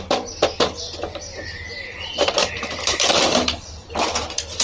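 Action figure's clear plastic blister tray and cardboard box being handled: sharp plastic clicks in the first second and again near the end, with crinkling of the plastic in between.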